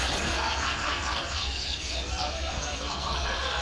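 A dense chorus of caged birds chirping: many short, overlapping chirps, each falling in pitch.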